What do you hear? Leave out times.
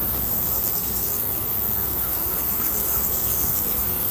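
Countryside ambience of crickets and other insects chirring in pulsing stretches, over a low rumble.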